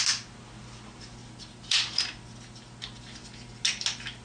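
Small hand clamps being handled: a loud snap at the start, then short sharp clicks and clacks about two seconds in and again near four seconds.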